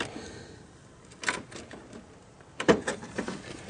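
A few short clicks and knocks of a screwdriver against plastic and metal parts behind a car grille: one near the start, one about one and a half seconds in, and a cluster around three seconds in, with quiet between.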